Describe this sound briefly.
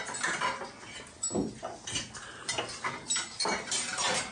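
Cutlery and serving utensils clinking against plates and dishes as food is served, a quick irregular run of clinks and scrapes.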